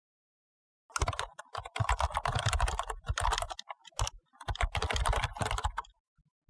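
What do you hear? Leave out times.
Rapid computer-keyboard typing.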